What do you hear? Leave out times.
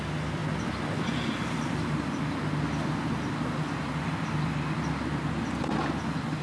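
Tennis serve.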